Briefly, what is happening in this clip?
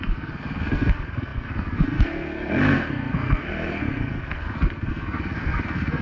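Honda dirt bike's single-cylinder engine running at low trail speed, with sharp knocks and clatter from the bike riding over rough, rooty ground.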